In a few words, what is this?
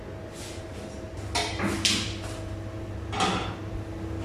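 oven rack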